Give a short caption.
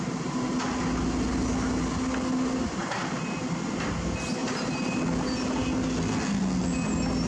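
Sumitomo SH210 hydraulic excavator's diesel engine running steadily while it works, with a low hum that drops out and comes back a few times and a few light knocks.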